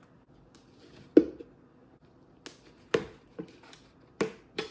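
Hollow knocks and taps from a plastic cup being handled in a small glass terrarium: about six short knocks, the loudest about one and a half seconds in and the rest spaced over the last half of the clip.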